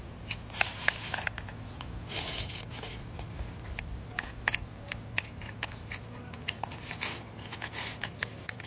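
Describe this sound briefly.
A person eating close to the microphone: repeated slurps as strips of food are sucked in, and chewing with many sharp, wet clicks and smacks.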